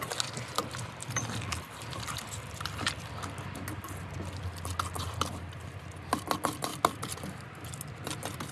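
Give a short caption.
Hands squishing and kneading a wet marinade into raw whole chickens in a metal bowl: soft squelching with scattered small clicks and knocks.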